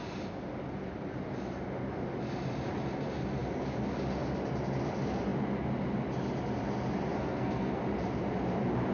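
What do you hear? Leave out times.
Singapore MRT Circle Line train running through a tunnel, heard inside the carriage.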